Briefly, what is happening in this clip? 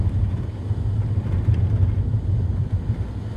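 Steady low rumble of a vehicle travelling along a road, engine and road noise, with a few louder swells.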